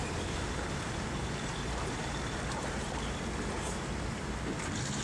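A vehicle engine idling: a steady low rumble. About five seconds in, a steadier low hum sets in on top of it.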